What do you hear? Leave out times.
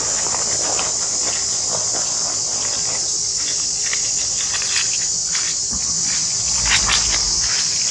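Steady, high-pitched insect chorus, with a few short rustles and clicks scattered through it.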